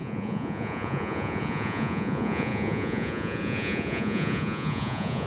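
Jet airliner's engines on a low final approach to land: a steady rushing roar that grows louder as the plane nears, with a faint high whine.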